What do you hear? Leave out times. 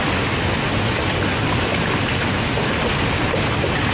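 Steady rain falling on shallow standing water: a dense, even patter of drops splashing on the surface, with a few louder single drop hits scattered through.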